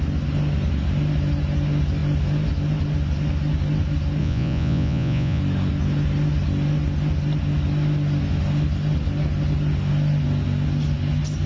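Mazda 13B Turbo II two-rotor rotary engine in a 1982 first-generation RX-7, running at a steady speed with no change in pitch.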